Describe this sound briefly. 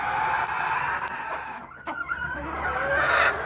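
A flock of chickens clucking and calling.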